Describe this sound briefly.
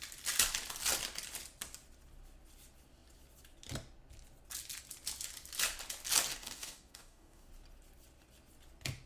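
Foil trading-card packs (2015 Contenders football) being torn open and crinkled by hand, in three separate bursts of crackling. Three short, soft knocks come between them.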